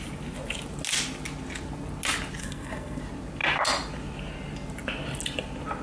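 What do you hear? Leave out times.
A person chewing and biting into seafood boil.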